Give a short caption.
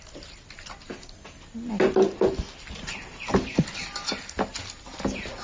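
Wet squelching and splashing of hands squeezing and kneading chopped banana flower in water in a stainless-steel bowl. There are irregular small squishes.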